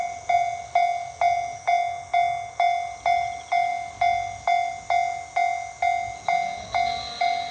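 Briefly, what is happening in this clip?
A faint steady outdoor background.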